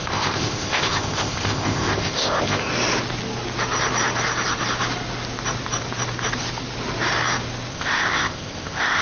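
Glass dip pen scratching faintly across notebook paper in short, quick strokes, writing out an ink swatch label and test loops.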